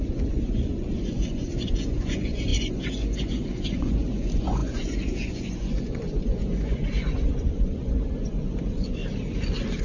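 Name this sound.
seashells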